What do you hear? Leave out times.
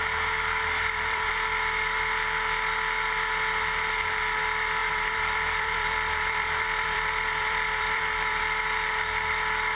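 Align T-Rex 550E electric RC helicopter in flight, heard from a GoPro mounted under it: the motor, drive gears and rotor blades make a loud, steady whine of several held tones over a rushing noise.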